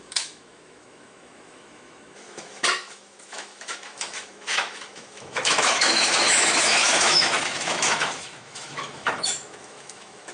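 A light's pull-chain switch clicking twice, a few knocks, then a metal sectional garage door rolling open with a loud metallic rattle for about three seconds, the loudest sound here.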